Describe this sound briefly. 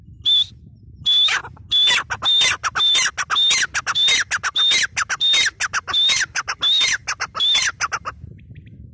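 Female grey francolin calling.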